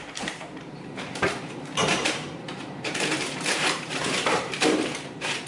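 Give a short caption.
Handling and eating a soft, melted honeydew Melona ice-cream bar.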